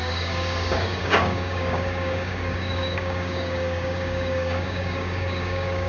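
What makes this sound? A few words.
excavator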